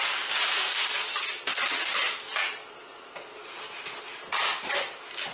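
A knife blade slitting the packing tape along the seams of a cardboard box: scratchy, rasping strokes of the blade through tape and cardboard, a long one at the start and several shorter ones. Two sharp knocks of cardboard near the end are the loudest sounds.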